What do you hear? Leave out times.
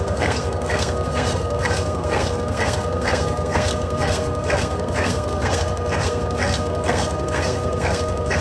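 Electrolux LAC09 top-loading washing machine running mid-cycle with its newly replaced mechanism.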